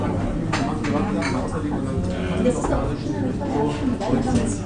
Oststadt, Hannover, Deutschland - reimanns eck
reimanns eck, lister meile 26, 30161 hannover